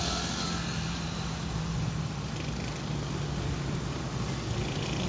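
Steady running noise of a moving car heard from inside the cabin: a low engine hum under even road and tyre noise.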